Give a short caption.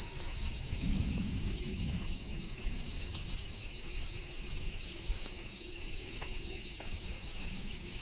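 Steady high-pitched chorus of insects, a continuous shrill hum with no breaks.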